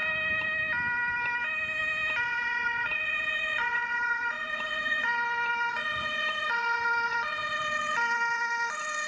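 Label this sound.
siren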